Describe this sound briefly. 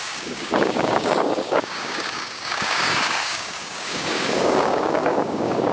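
Wind buffeting the microphone of a camera carried by a moving skier, mixed with the hiss and scrape of skis on packed snow.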